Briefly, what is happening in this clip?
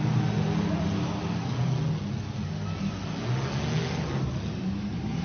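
Several compact demolition-derby cars' engines running at once.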